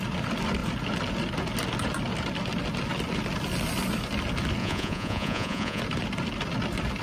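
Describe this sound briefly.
Steady rain on a car's windows and roof, heard from inside the car.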